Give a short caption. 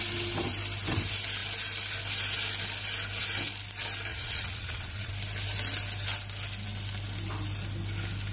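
Chopped white spring onion sautéing in a stainless steel pot over a gas burner: a steady high sizzle.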